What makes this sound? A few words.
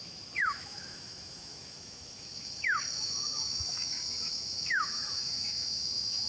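insects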